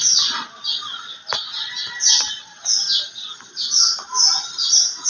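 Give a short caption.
Birds calling.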